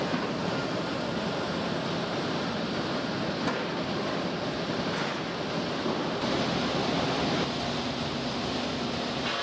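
Steady industrial noise of a hot steel rolling mill, with driven roller tables carrying red-hot bar. The noise shifts in character about two-thirds of the way in and again near the end.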